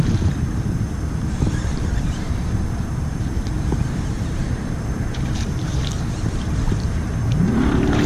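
Wind buffeting the microphone on open water, a steady low rumble with a few faint clicks while a trout is played on rod and reel. Near the end a droning hum rises in pitch and then holds steady.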